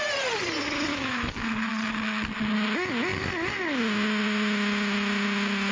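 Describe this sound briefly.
Radio-controlled snowmobile's motor whining.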